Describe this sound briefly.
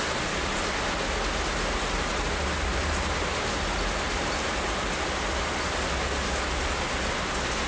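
Steady rain falling: an even hiss of rain with a low rumble underneath and a few faint drop ticks.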